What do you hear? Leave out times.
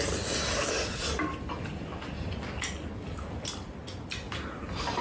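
Eating sounds: spoons and chopsticks clicking against ceramic bowls on a metal tray.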